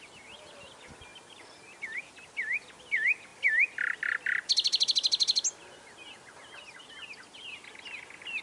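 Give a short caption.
Nightingale singing: a string of varied phrases with short pauses between them, mixing repeated piping notes, fast rattling trills and quick slurred whistles.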